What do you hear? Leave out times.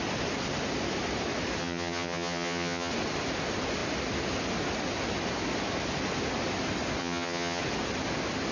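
Waterfall plunging into its rock pool: loud, steady rushing of water churning into whitewater.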